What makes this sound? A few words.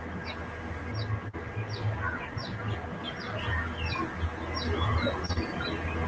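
bird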